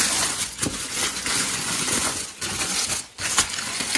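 Aluminium foil crinkling and crackling as hands unfold it. The crinkling is dense for the first two and a half seconds, then thins to a few sharp crackles.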